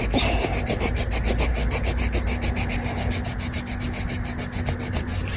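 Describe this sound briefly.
Coloured pencil rubbing on paper in quick back-and-forth strokes as an area is coloured in: a faint, continuous scratching.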